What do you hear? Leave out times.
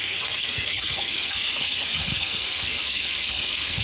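Garden-hose water running steadily through a venturi siphon mixer setup, an even hissing rush.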